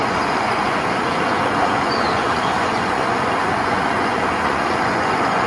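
Steady, even vehicle rumble and hiss with no single event standing out.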